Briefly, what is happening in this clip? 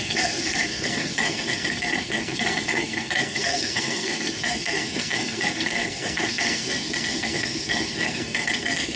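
Two small model steam engines, a hypocycloidal engine and a Vulcan beam engine, running on live steam.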